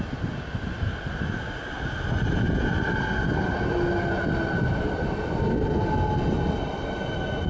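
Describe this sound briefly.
Siemens Nexas electric multiple-unit train running past as it brakes into a station. Its traction equipment gives a steady high whine with several tones, some sliding slightly lower as it slows. Wind buffets the microphone with a gusty low rumble.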